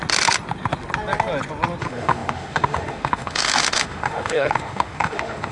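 A racehorse's hooves clopping in irregular sharp clicks on a paved path as it is led at a walk, with two short breathy hisses about half a second and three and a half seconds in, over faint background voices.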